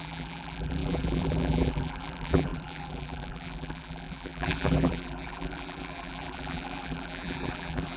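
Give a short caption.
Kubota MU5501 tractor's four-cylinder diesel engine running steadily under load as it drags a rotary tiller through deep paddy mud, with several louder rushes of noise coming and going.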